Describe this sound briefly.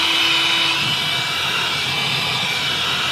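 Handheld heat gun running steadily, its fan blowing a loud even rush of hot air onto a frosted-over refrigerator evaporator coil to melt the ice by hand, the usual fix when a failed automatic defrost has iced up the coil.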